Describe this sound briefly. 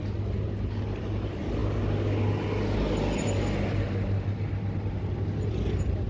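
Street traffic noise from cars moving slowly around a bicycle.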